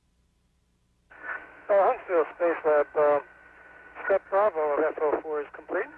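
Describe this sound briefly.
A voice over a narrow-band radio communications loop, speaking in two short phrases, with a steady whistle tone under it while the channel is open.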